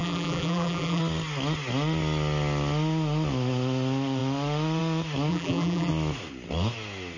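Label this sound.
chainsaw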